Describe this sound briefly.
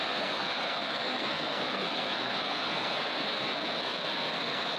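Shallow rocky river rushing and splashing over stones in a steady flow.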